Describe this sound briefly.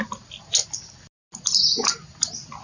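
A macaque chewing on sweet lotus: scattered wet clicks and short crunches.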